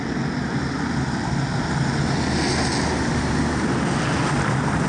Soundscapes > Urban
voice 16 14-11-2025 car
Car, CarInTampere, vehicle